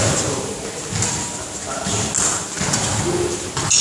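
Footsteps thudding on a badminton court floor as a player moves, then just before the end one sharp, loud crack of a racket striking a shuttlecock, its strings ringing briefly.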